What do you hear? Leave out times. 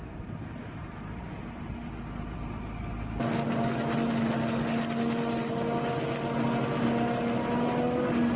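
Farm tractor engines and a forage harvester running steadily during corn silage chopping, heard in several shots whose sound changes abruptly at each cut.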